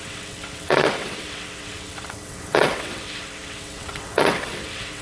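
Distant gunfire from tanks on a gunnery range: three sharp reports, each with a short echo, about one and a half to two seconds apart.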